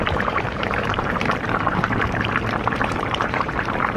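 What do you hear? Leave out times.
Beef and onions bubbling and sizzling in their juices in a cast-iron cauldron, with a metal ladle scraping and clinking against the pot as it stirs.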